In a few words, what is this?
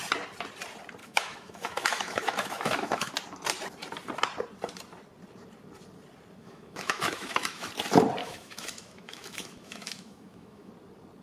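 plastic bag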